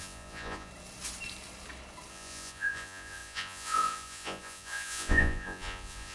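A few short, high whistled notes and light clicks of steps and a door handle, then a wooden front door is pushed shut with a heavy thud about five seconds in.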